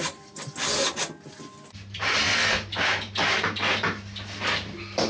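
Cordless drill driving screws through plasterboard into the ceiling battens, in a series of short bursts that come close together in the second half.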